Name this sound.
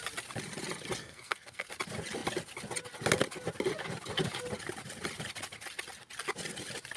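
whisk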